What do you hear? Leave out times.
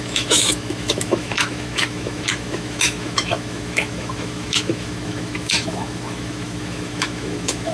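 Close-miked mukbang eating of gamjatang, Korean pork-bone and potato soup: irregular chewing with many short wet mouth clicks and smacks. A few longer, louder bursts of eating noise stand out.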